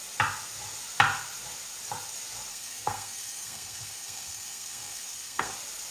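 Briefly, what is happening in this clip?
A kitchen knife chopping raw pumpkin on a wooden cutting board: about seven sharp, irregular knocks.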